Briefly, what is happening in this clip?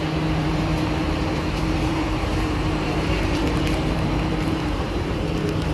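Steady hum of an SMRT C151B train standing at a station platform: a constant low drone under an even rushing noise of air and equipment.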